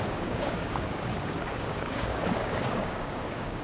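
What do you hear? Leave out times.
Sea surf washing onto a sandy beach, waves swelling and breaking.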